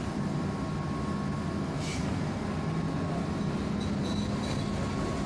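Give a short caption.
Inside a Göteborg M31 tram running along the track: a steady rumble of wheels and running gear with a thin steady whine.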